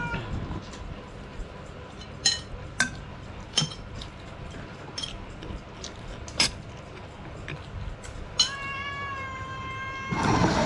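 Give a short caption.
Metal spoons clinking sharply against ceramic plates and a steel bowl during a meal.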